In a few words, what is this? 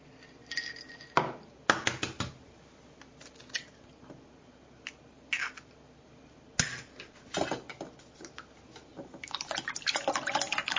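chopsticks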